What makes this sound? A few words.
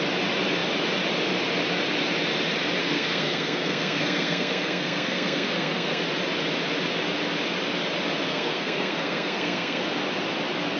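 train blowers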